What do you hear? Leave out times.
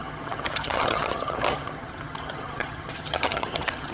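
Paper rustling and crackling with scattered light clicks as the pages of a Bible are leafed through to find a passage.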